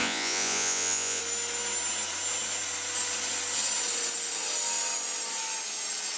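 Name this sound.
tile saw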